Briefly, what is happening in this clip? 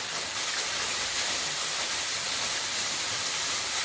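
A narrow waterfall pouring down a rock face and splashing into a shallow pool: a steady, even rush of water.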